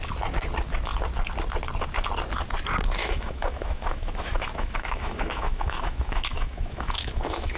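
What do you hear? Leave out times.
Close-miked chewing and wet mouth sounds of a person eating rice and curry by hand, a steady run of small clicks and smacks.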